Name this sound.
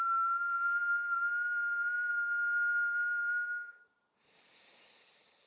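breath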